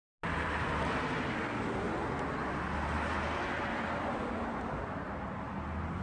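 1955 Chevrolet driving along a road, its engine running under tyre and road noise that eases off after a few seconds. The sound comes in about half a second in, after a silent gap.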